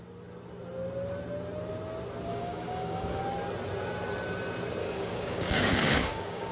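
Miller Multimatic 220 AC/DC MIG welder striking a short tack weld about five and a half seconds in, the arc sounding for under a second, followed by a sharp click. Before the weld there is a low steady hum with a faint rising whine.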